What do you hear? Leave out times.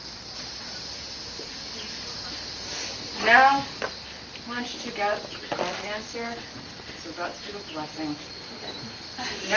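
A steady, high-pitched chorus of insects chirping under faint, quiet speech.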